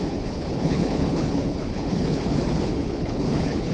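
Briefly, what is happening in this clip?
A passing train.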